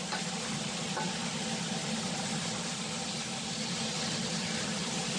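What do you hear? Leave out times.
Beef tenderloin steaks sizzling in frying pans over a steady low hum. Metal tongs turn them.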